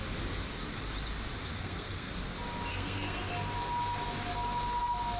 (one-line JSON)
{"title": "舊社公園, Zhongli Dist., Taoyuan City - Small park", "date": "2017-07-28 07:53:00", "description": "in the Park, Cicada cry, birds sound, traffic sound, ambulance", "latitude": "24.95", "longitude": "121.22", "altitude": "135", "timezone": "Asia/Taipei"}